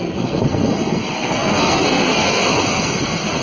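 Surf breaking and washing up a sandy beach, with wind buffeting the microphone. The rush of the wash swells about one and a half seconds in, then eases.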